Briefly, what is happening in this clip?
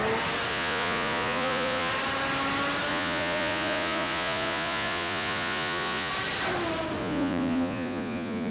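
Turbocharged PPM-built race engine with an HPT F3 7175 turbo on a chassis dyno. It runs at low revs.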